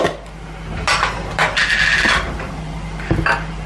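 Metal spoon clinking and scraping in a plastic tub of thick Greek yogurt. There is a sharp click right at the start, a run of quick scrapes about two seconds in, and a dull knock near the end.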